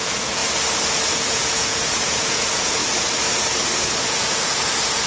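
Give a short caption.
Ferry propeller wash: a loud, steady rush of churning water as the M/V Chetzemoka's propellers drive it away from the dock, with a faint steady hum underneath.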